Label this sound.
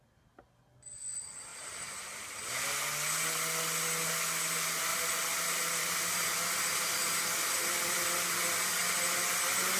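drone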